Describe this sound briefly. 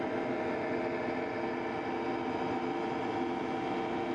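Electric motor-generator set running steadily, a hum and whine of several steady tones over a mechanical rush, with no change in speed.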